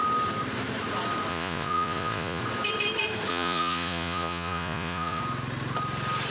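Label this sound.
backhoe loader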